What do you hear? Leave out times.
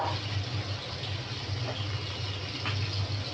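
Sliced onions sizzling in oil in an aluminium karahi, a steady frying hiss.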